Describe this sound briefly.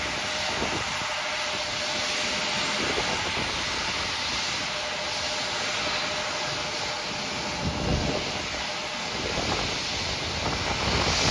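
Jet engines of a Peach Airbus A320-family airliner running at low taxi power as it taxis past: a steady engine whine over a dense rushing hiss.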